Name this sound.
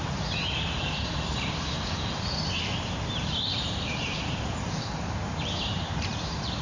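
bird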